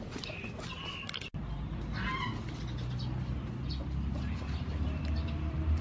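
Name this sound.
animal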